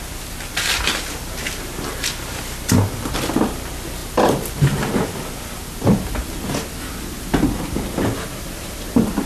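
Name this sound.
footsteps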